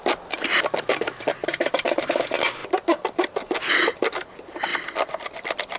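A zucchini being sliced into rounds with a small knife. The crisp cuts and clicks come quickly as the blade goes through the flesh and taps the hard surface beneath.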